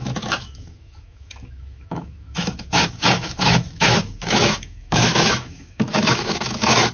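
A metal utensil scraping thick frost and ice off the walls of a freezer compartment. It makes one brief scrape, then, from about two and a half seconds in, a run of rasping strokes at about two a second.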